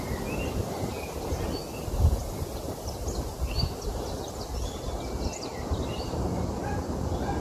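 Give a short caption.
Small birds chirping and twittering in short, scattered calls over a low, steady background rumble.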